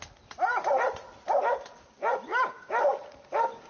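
Hunting dogs barking in quick bursts, about a dozen short barks, as they bay a wild boar in the water.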